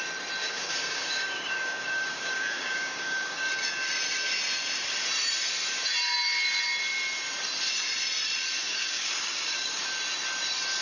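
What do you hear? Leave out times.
Freight cars of a long manifest train rolling past: a steady clatter and rumble of steel wheels on the rails, with high-pitched squealing tones from the wheels that come and go.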